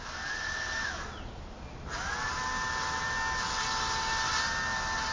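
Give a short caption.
Chainsaw engine running at high revs.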